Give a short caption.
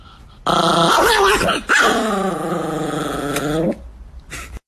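A dog growling and giving drawn-out, wavering barks in three bouts, with quieter sounds between them.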